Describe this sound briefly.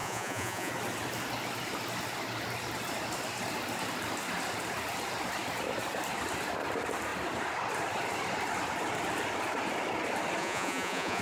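Steady rain falling, an even hiss of water that holds without a break.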